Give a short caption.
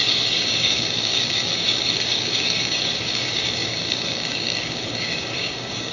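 Steady hiss and static from a crystal radio set played through a small audio amplifier and loudspeaker, with faint steady whistles in it, while it is tuned between stations on the AM broadcast band.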